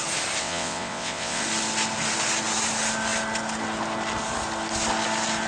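A steady engine hum with a few held pitches that stops shortly before the end, under short crunching scrapes of snow being worked by gloved hands.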